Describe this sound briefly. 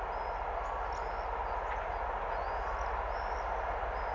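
TEP70 passenger diesel locomotive's 16-cylinder engine working as it approaches from a distance, growing slowly louder.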